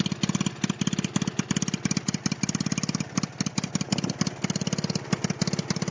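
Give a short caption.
Vintage Stuart Turner generating set's single-cylinder two-stroke engine running steadily with a rapid, even firing beat, its 50 V DC dynamo under load lighting a board of bulbs.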